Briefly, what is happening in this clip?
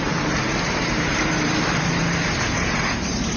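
Water spraying from the open end of a hand-held garden hose onto the leaves of a shrub: a steady splashing hiss.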